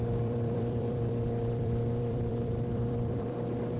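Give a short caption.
Thai longtail speedboat's engine running steadily under way.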